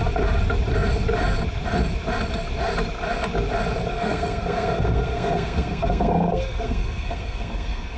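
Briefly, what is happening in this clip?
Water rushing along the hull of a Young 88 keelboat sailing hard and heeled, mixed with wind buffeting the camera microphone.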